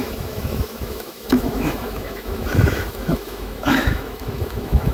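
Honeybees buzzing over an opened hive, with a few sharp clicks and knocks of a metal hive tool against the wooden frames, the loudest about one and a half seconds in.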